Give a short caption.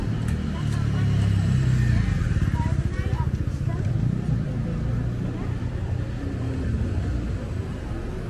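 City street ambience.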